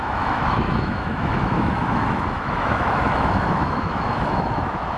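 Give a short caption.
Boeing 767-300 jet engines running loud and steady on the runway.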